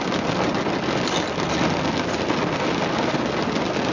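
Steady rain falling on the roof and windows of a car, heard from inside the cabin, with a few brief crisp crackles on top.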